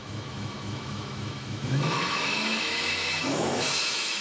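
BMW M3 E92's V8 with a G-Power centrifugal supercharger, blipped from idle about two seconds in, then revved hard near the end with a rising supercharger whine. Each time the throttle shuts, the blow-off valve vents with a loud hiss.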